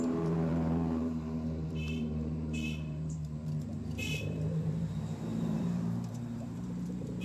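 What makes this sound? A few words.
vehicle engine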